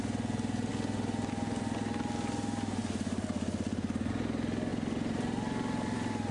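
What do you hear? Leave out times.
A four-wheeler's (ATV's) engine running steadily as it creeps through dense ferns and brush, with a higher whine that rises and falls with the speed.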